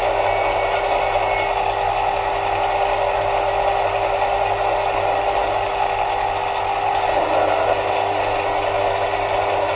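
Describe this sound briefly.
Mini lathe running with a steady motor whine while the tool turns an aluminium bar.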